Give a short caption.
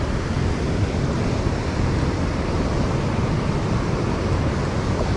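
Fast, churning river water rushing steadily, with wind rumbling on the microphone.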